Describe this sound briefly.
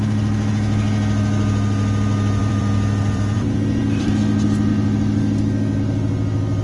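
1990 Ford F-150 pickup engine on a cold start after sitting two months: keys jangle in the ignition.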